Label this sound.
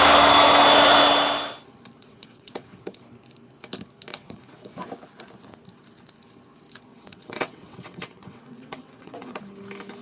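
heat gun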